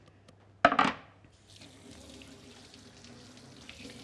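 A sharp knock just under a second in, then a kitchen tap running steadily, with hands being washed under it.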